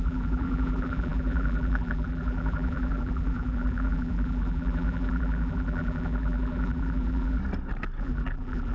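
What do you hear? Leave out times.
Powered parachute's engine and propeller running steadily in flight.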